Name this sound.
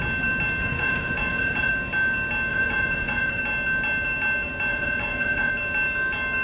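crossing bell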